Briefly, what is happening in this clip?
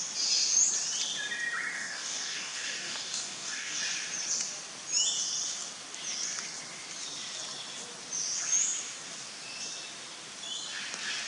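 Tropical forest ambience: many wild birds chirping and calling, with short high calls, some sliding in pitch, overlapping over a faint steady hiss.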